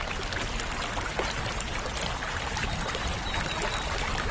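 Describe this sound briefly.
Stream water trickling steadily.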